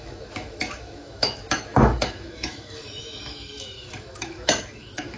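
Metal spoon clinking and scraping against a ceramic bowl while stirring tomato paste with water: irregular light clinks, with one louder knock about one and a half seconds in.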